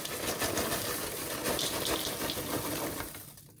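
Popped microwave popcorn rustling and tumbling out of its paper bag into a bowl: a dense rustle with light crackles, fading out near the end.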